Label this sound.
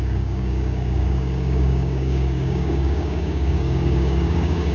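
truck engine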